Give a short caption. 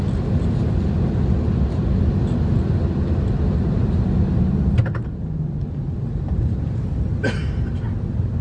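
Cabin noise of an Airbus A321 taxiing: a steady low rumble from the engines and the rolling airframe.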